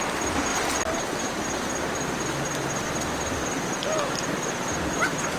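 Rural outdoor ambience: a steady hiss with a faint, high, pulsing insect trill and a few faint short chirps.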